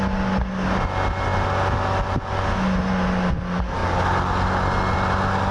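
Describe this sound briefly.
Mazda NC Miata's inline-four heard through a Flyin' Miata axle-back muffler from the open cockpit, cruising at a steady, moderate engine speed. Wind and road noise from the open top run underneath.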